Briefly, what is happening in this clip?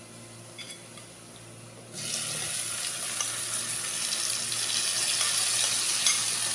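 Onions frying faintly in ghee and oil.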